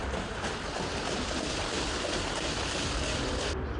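Hoofbeats of trotting harness horses pulling sulkies on a sand track, an even beat of about three strikes a second that cuts off suddenly near the end.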